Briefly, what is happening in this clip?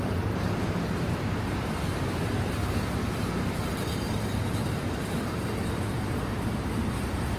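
Steady city road traffic: a continuous low rumble of passing cars.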